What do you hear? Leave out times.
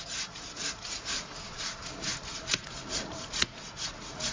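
Saw cutting through wood in quick, repeated back-and-forth strokes, with no engine tone beneath; the cut is freeing a rigged log for the crane to lift.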